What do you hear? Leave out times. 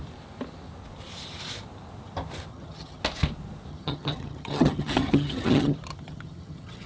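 Cardboard LP record sleeves being handled: rustling, sliding and light knocks in scattered clusters, with short quiet gaps between.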